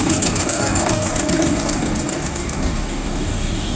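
Motor vehicle engine running close by with a rapid, even clatter, over the rumble of a busy street.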